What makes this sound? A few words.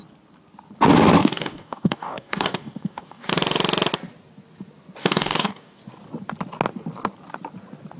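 airsoft gun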